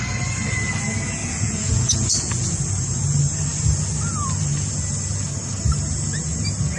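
Short high-pitched animal calls: two quick squeaks about two seconds in and a brief falling call a couple of seconds later, over a steady low background hum.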